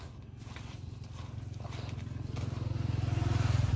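A motorbike engine running with a low, steady note, growing louder over the few seconds as it draws near.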